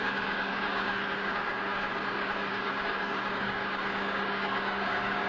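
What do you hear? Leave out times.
Double-ended spindle facing and taper-turning machine running steadily as its tool cuts into the nose end of a lathe spindle forging.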